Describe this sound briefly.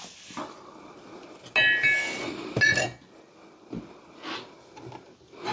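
Forged steel axe heads being handled and set down: a handful of sharp metallic clinks and knocks.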